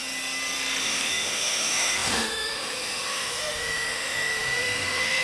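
Radio-controlled model helicopter flying overhead: a steady high whine from the rotor and drivetrain. About two seconds in, a short whoosh comes as the whine dips in pitch, and the whine then slowly climbs back up.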